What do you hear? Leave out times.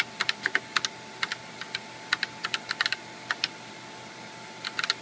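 Typing on a computer keyboard: short clusters of key clicks with brief pauses between words, as a command line is keyed in and entered.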